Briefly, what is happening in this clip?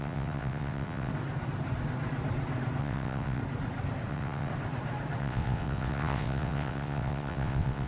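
A steady low engine hum, like a motor vehicle idling, runs under a background of noise.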